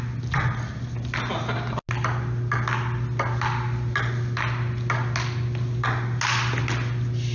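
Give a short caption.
Table tennis rally.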